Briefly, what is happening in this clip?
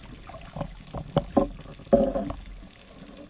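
Muffled underwater sound of a speared grouper and a speargun being handled: scattered knocks and scrapes through the camera housing.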